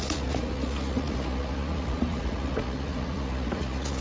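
Plastic bag being handled, with a few soft rustles and light knocks over a steady low hum.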